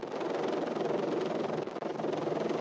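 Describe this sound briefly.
Rescue helicopter lifting off and climbing away overhead, its rotor and turbine engines running loud and steady.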